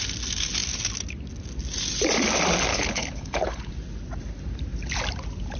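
Shallow river water sloshing and trickling around a perforated metal sand scoop, with a louder splash about two seconds in as the scoop's load of rocks and shells is tipped back into the water, and smaller splashes after it.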